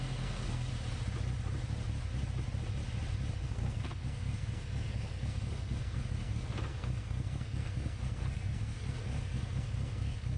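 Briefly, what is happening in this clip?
Honda B20 VTEC four-cylinder engine idling steadily through a freshly built 2.5-inch exhaust with a Turbo Works silencer, heard at the tailpipe.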